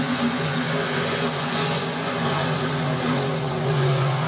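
Mud truck's engine held at high, steady revs while it drives through a mud pit.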